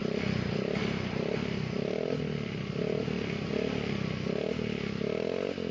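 Yamaha Mio Gear 125 scooter's single-cylinder engine, breathing through an unbaffled SKR aftermarket racing muffler, blipped over and over: about ten short revs, one or two a second, a few held a little longer. The tone is deep and mellow for an open pipe.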